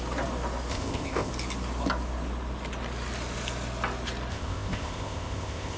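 Party boat's engine running with a steady low drone.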